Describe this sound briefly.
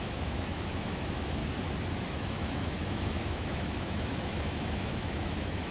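Waterfall pouring into a plunge pool with churning whitewater: a loud, steady rush of falling and tumbling water.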